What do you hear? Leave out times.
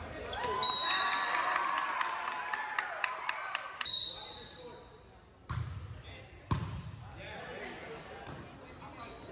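Volleyball game sounds in a gymnasium: a string of sharp smacks and thuds as the ball is hit and strikes the hardwood floor, echoing in the large hall. Players' voices call out in several stretches between the hits.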